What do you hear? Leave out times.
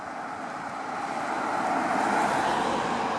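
A car driving past.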